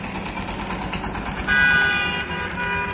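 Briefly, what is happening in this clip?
A motor vehicle running past.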